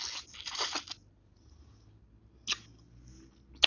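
Close-up mukbang eating sounds: a wet slurp and suck of sauce off a piece of boil seafood in the first second. Two sharp, short clicks follow later.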